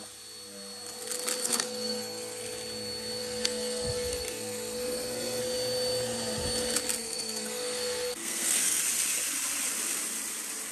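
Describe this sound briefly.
Bissell Helix upright vacuum running with a steady motor whine, rattling and crackling as it sucks up hard dry debris from carpet, its pitch wavering as it is pushed back and forth.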